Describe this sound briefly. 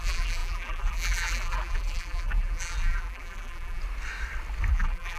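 Kayak on fast, high river water: rushing water and splashes from hand and paddle strokes, with a steady low rumble on the action-camera microphone.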